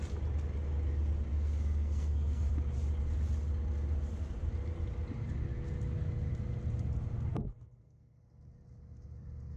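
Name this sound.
engine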